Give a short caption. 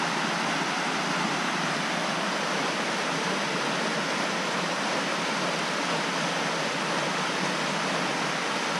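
Steady rush of a small woodland waterfall cascading over rock into a pool.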